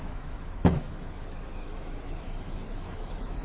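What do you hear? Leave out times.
A metal socket wrench hammering down on a Porsche Carrera GT's bonnet.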